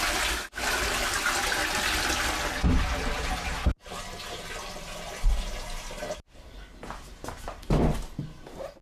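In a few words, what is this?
toilet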